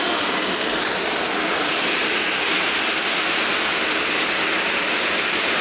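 Loud, steady rain falling outside, an even hiss of rain on the ground and surfaces.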